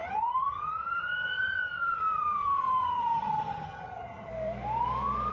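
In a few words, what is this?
fire engine siren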